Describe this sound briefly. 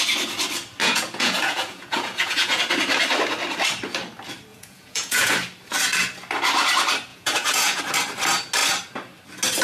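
A hand file rasping over the cut edges of steel cable tray in runs of repeated strokes with short pauses, deburring the cuts.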